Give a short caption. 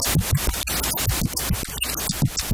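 Beatboxing: a person making a quick rhythm of low kick-drum thumps and sharp clicks with the mouth.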